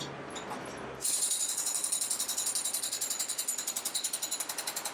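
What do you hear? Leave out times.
Demolition chipping hammer breaking concrete overhead, in long runs of rapid, even hammering separated by short pauses.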